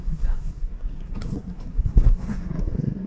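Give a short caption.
Maine Coon cat purring steadily while he grooms himself.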